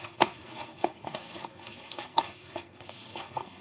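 Semolina dough being kneaded by hand against a stainless steel plate: irregular soft rubbing and squishing strokes, a few to the second, as the heel of the palm presses and drags the dough across the metal.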